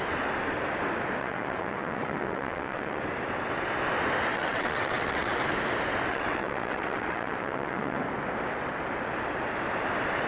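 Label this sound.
wind noise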